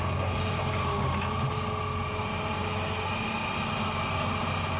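Hitachi Zaxis 350 excavator's diesel engine running steadily under load while the bucket digs into a coal pile, with a faint steady whine above it. A couple of short knocks sound between one and two seconds in.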